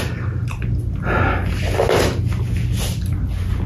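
Close mouth sounds of someone chewing a thick, seedy mouthful of dark chocolate infused with Carolina Reapers and filled with raspberry jam, irregular and moist, with one sharper click about two seconds in.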